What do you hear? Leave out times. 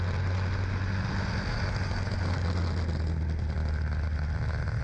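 Stock car's engine running hard at race speed, heard from an onboard camera on the car.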